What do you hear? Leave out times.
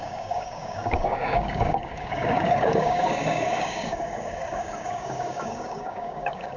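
Scuba regulator breathing underwater, heard through a camera housing.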